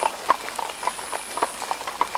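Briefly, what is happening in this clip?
Horse hooves clip-clopping steadily and without a break, many hoof falls close together.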